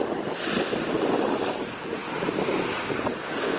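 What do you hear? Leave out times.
Wind buffeting the microphone over the rush and splash of sea water along the side of a moving boat, rising and falling unevenly.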